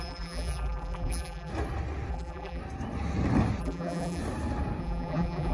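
Pendpac garbage truck's engine running under load while its side-mounted automated arm hydraulics reach out, grab a trash cart and lift it. A single sharp clunk comes a little past halfway.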